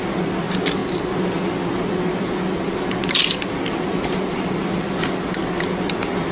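Steady low hum of room noise with scattered light clicks of a surgical needle holder handling suture, and one louder short rustle about three and a half seconds in.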